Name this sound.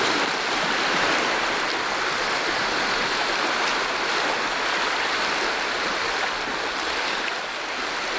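lake waves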